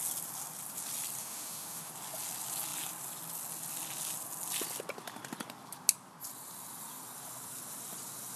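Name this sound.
water spray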